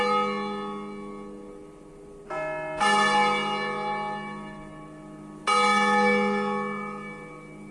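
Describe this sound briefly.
Swinging bronze church bells of a five-bell peal tuned in E-flat, cast by Pruneri (1892 and 1900) and Ottolina (1951), rung by hand.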